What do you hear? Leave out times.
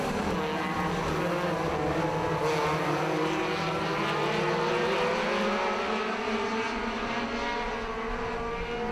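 A pack of National Hotrod race cars lapping an oval, several engines at high revs overlapping.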